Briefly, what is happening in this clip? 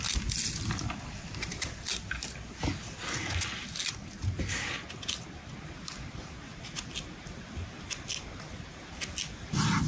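Kitchen knife cutting raw quince on a wooden board.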